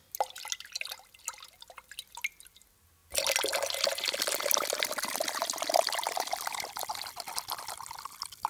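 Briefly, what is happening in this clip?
Liquid poured into a glass beaker, the pitch of the filling rising as the beaker fills, ending with a few clinks. Before it, a low steady hum with scattered clicks and knocks.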